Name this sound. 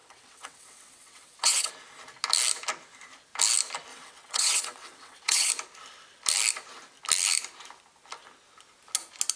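ratchet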